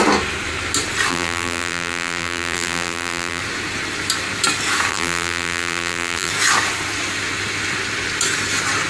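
Spatula scraping and knocking against a kadai as a vegetable curry is stirred, in irregular strokes over a steady frying sizzle; the loudest scrape comes right at the start.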